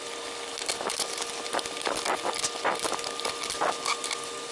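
Irregular run of small clicks and taps from steel screws and 3D-printed plastic parts being handled as a small 3D-printed gear pump is unscrewed and opened up on a wooden workbench.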